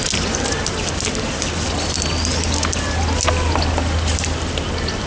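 Outdoor ambience: scattered sharp clicks about once a second over a low steady hum, with a few faint short chirps.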